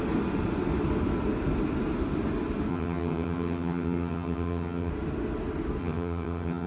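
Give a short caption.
An Indian Railways express, coaches behind a WAP-7 electric locomotive, rolling past on its way in to a halt, with wheels rumbling on the rails. The rumble fades steadily as the train draws away down the platform.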